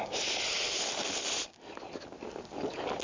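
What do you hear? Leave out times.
A man slurping thick spicy Buldak stir-fried noodles from a cup close to the microphone: two long, loud slurps with a brief pause between them.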